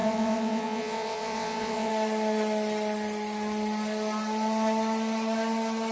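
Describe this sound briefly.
Electric random orbital sander running on wooden boards with a steady motor hum.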